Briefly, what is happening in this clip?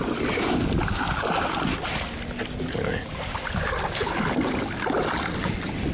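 Kayak moving across choppy water, with wind buffeting the microphone, water splashing against the hull and scattered short knocks.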